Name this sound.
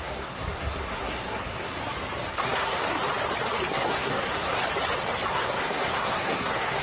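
stream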